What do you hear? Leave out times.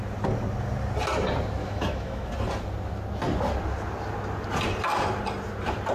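Scattered light knocks, clunks and scrapes.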